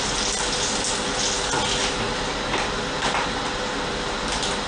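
Lamb chops and a buttered flatbread sizzling in frying pans: a steady hiss with scattered small spitting crackles, over the faint steady hum of a cooker-hood extractor fan.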